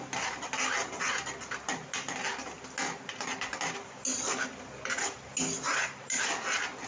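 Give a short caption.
A metal spatula stirring yogurt into a thick masala paste in a metal kadai off the heat: irregular scraping and clinking against the pan.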